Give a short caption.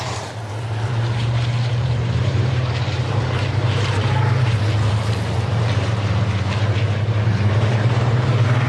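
Racing trucks' diesel engines running hard at speed.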